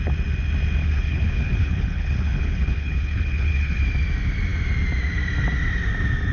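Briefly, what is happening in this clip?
Triumph motorcycle engine running at a steady low road speed.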